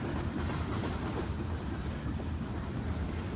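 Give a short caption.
Freight train's coal cars rolling past close by: a steady, loud rumble of steel wheels on rail, with clicks and clacks as the wheels cross the rail joints.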